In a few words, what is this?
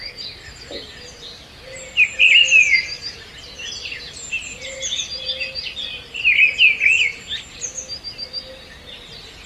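songbird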